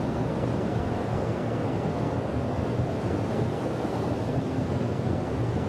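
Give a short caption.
A 100 Series Shinkansen train starting off and rolling past, a steady rushing rumble from its running gear and motors that holds an even level throughout.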